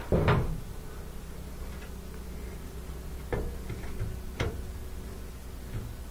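A few sparse clicks and light knocks from hands working inside a sheet-metal air handler cabinet, the sharpest right at the start, over a low steady hum.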